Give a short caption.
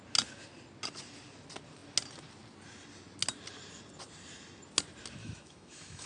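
Footsteps of a hiker climbing stone trail steps.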